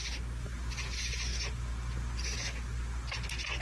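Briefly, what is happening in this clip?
Long-haired grey cat chattering: several short bursts of rapid, high-pitched clicking chirps.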